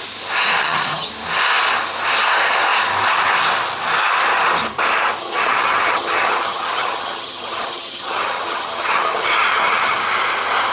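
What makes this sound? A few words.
airbrush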